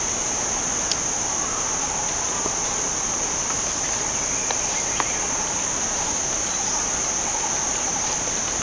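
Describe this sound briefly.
Steady, shrill drone of an insect chorus running without a break, with a few faint clicks.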